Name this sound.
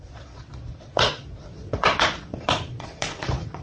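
pop-it toy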